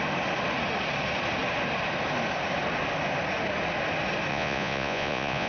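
Airbus A320-family airliner's jet engines running at taxi power close by: a steady rushing noise with a high engine whine held over it.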